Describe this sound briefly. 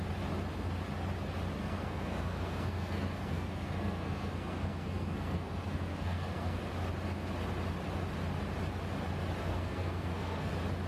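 Steady low drone of a boat's engine, heard from on board while under way, mixed with rushing water from the hull and wind on the microphone.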